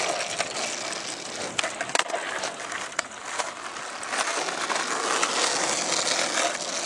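Skateboard wheels rolling over rough asphalt, a steady gritty rumble broken by scattered small clicks and knocks. There are a few sharper clacks near the end as the board is popped into a trick.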